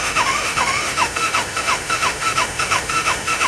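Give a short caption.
Electric starter on a Honda 250 ATV cranking the engine in two long bursts.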